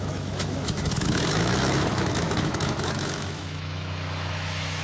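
Supermarine Spitfire's V12 piston engine running steadily just after start-up, with flames from the exhaust stacks. Crackles sound between about one and three seconds in, and the sound turns duller about four seconds in.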